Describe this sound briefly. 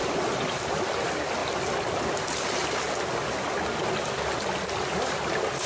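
A shallow river flowing steadily.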